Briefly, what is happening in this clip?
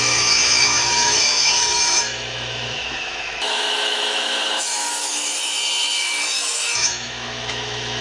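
Table saw running and ripping half-inch MDF into narrow strips: a steady motor-and-blade whine mixed with the noise of the blade cutting. The sound jumps abruptly a few times.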